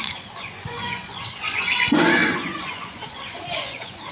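Background chickens clucking, with one loud cluck about two seconds in, and small birds chirping throughout.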